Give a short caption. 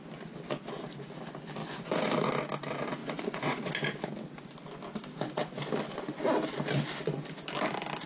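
Cardboard box and a plastic salt gun being handled during unboxing: irregular knocks, scrapes, taps and rustling.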